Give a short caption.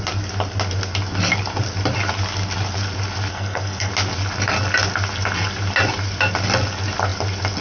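Onion, dry red chillies and curry leaves frying in hot oil in a clay pot, a steady sizzle, with a steel spoon stirring and clicking against the pot.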